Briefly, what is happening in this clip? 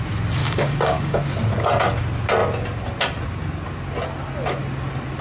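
Naturehike portable butane camping stove's control knob being turned, its igniter clicking sharply several times at uneven intervals, over a low steady hum.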